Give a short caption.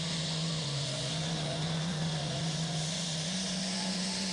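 Turbocharged International diesel pulling tractor running flat out under load, its engine note wavering as it drags the sled.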